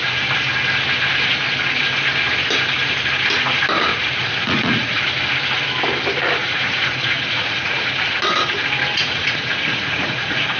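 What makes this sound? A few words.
kitchen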